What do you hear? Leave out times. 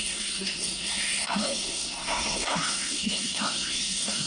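JCB 3DX backhoe loader digging and dumping earth: a steady rushing engine and hydraulic noise with scattered knocks and clatters from the bucket and falling soil.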